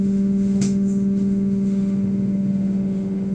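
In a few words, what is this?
trolleybus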